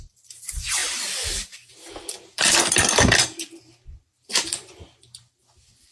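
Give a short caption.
Rustling and clattering handling noises close to the microphone, with scattered clicks.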